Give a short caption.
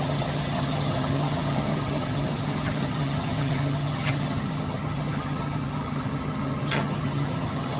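Hitachi excavator's diesel engine running steadily as it holds a bucket of concrete over a trench for a pour.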